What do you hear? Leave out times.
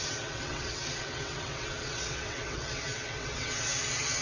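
Andis AGC two-speed pet clipper with a clipper-vacuum attachment running steadily as it shaves a Persian cat's long coat. A steady motor whine, with louder hissing stretches a few times as the blade and suction pass through the fur.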